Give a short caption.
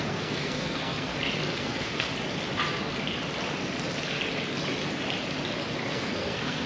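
Running water splashing steadily.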